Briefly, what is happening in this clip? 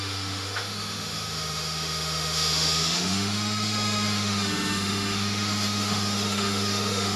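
Excavator diesel engine labouring as it lifts logs with a grapple. The engine speed rises and falls several times as the hydraulics take the load, and a few sharp knocks come through. The worn machine is struggling to lift the logs.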